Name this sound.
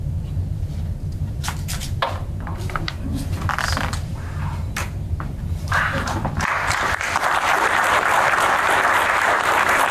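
applause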